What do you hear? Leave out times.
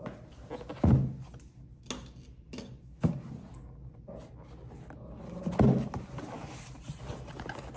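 A dog barking now and then, amid knocks and rustling as boxes and plastic-wrapped items are handled on a table.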